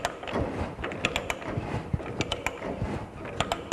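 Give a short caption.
Ratcheting pipe die stock worked back and forth on a 1-inch pipe as the die cuts a thread: irregular runs of sharp clicks from the ratchet and the cutting.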